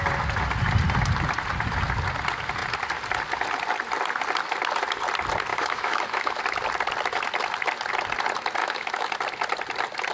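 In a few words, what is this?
crowd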